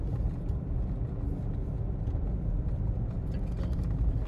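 Steady low road and engine rumble of a moving car, heard from inside the cabin.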